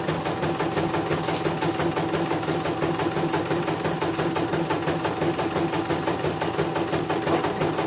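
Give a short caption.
CNY portable computerized embroidery machine stitching a design: a fast, steady run of needle strokes over a constant motor hum.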